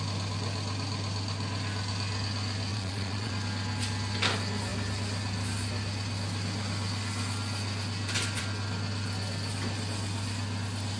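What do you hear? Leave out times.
Electric hair clippers running with a steady low buzz, broken by a few sharp clicks.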